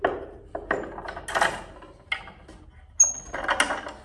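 Steel pipe clamps being loosened and handled: a series of sharp metallic clicks and clanks, about one a second, one of them with a short ringing ping about three seconds in.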